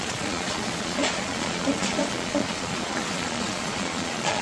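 Steady rain-like hiss with scattered light taps.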